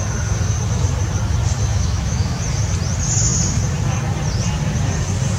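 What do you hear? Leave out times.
Insects chirring steadily in one high, thin band, with a few brief higher chirps, over a low steady rumble of background noise.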